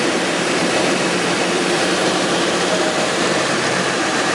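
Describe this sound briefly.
A battering and breading machine running: a steady mechanical hum and hiss from its motors and conveyor, with brief faint high tones coming and going.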